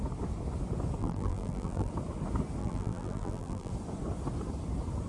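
Strong wind buffeting the microphone: a loud, steady low rumble that rises and falls a little, with a few faint ticks near the end.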